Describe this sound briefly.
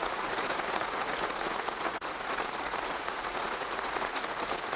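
Steady rain falling on trees, an even hiss of drops that does not change.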